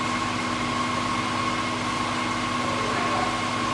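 Steady mechanical hum from a motor or engine running, with several constant tones over a low rumble. It comes in abruptly just after the start.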